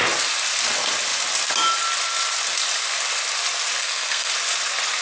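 Onions, tomato and green lentils frying in olive oil in a stainless steel pot: a steady sizzling hiss. Two light knocks cut through it, about a quarter second in and near the two-second mark, the second with a brief ringing.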